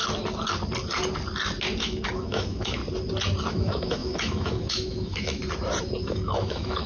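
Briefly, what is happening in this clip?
Close-miked chewing and biting of a person eating, with many short, irregular mouth clicks throughout.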